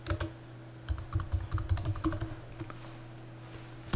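Keystrokes on a computer keyboard: two quick runs of key presses in the first three seconds, then a single louder keystroke near the end.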